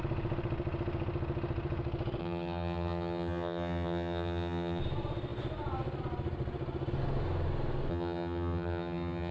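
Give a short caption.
KTM Duke 200's single-cylinder four-stroke engine running steadily after a rebuild, now starting with its timing chain set and cam timing corrected.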